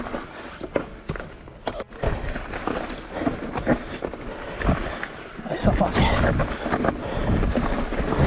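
Electric mountain bike (Mondraker Crafty R) descending a steep, rough dirt trail: tyres rolling over dirt and stones, with frequent knocks and rattles from the bike over bumps. It grows louder and rougher from about five and a half seconds in.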